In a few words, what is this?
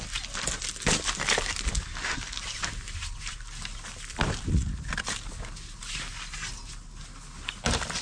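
digging tool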